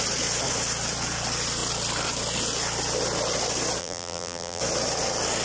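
Water gushing hard from a pipe outlet into a plastic tub, splashing steadily, over the steady running of the 7-horsepower diesel engine that drives the water pump.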